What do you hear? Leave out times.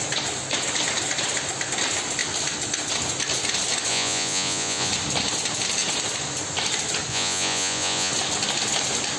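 Steady, loud noise of woodworking machinery running in a workshop, with a faint steady hum under it.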